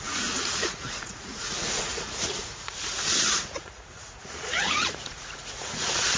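The zip of a Dutch army hooped bivvy bag being opened from inside in several pulls, with the bag's fabric rustling as it is pushed open. The loudest pull comes about three seconds in.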